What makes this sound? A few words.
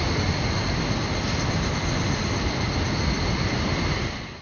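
insects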